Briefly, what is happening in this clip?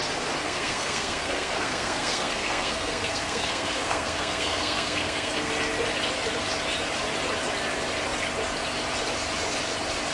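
Aquarium air stones bubbling and water running in the tanks: a steady, even hiss of moving water.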